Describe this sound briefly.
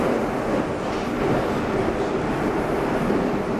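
Interior of a Rusich 81-740/741 metro train running at speed: a loud, steady noise of wheels on rail and running gear, with track clicks.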